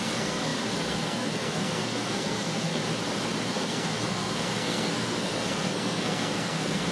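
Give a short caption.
Electric air blower keeping an inflatable bounce house inflated: a loud, steady rushing whirr with a faint hum.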